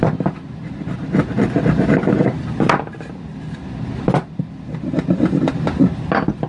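Wood chisel paring and scraping out the bottom of a saw-cut notch in a wooden board, a run of short scraping strokes, broken by a few sharp knocks of wood and steel on the workbench as the board and chisel are handled.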